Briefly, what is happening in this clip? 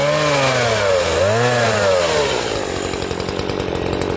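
Stihl two-stroke chainsaw revving up and down in repeated throttle bursts while cutting fallen branches.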